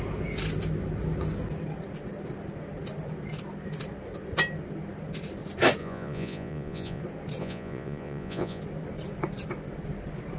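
A kitchen knife cutting a tomato held in the hand over a glass plate: small scattered clicks and taps, with two sharper clicks about four and five and a half seconds in, over a steady low hum.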